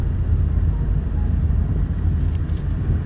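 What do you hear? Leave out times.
Steady low rumble of a car driving, heard from inside the cabin: road and engine noise with no change in pace.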